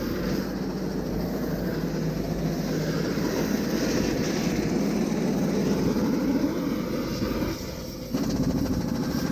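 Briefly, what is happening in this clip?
Heavy diesel truck engine running at idle, a steady low rumble.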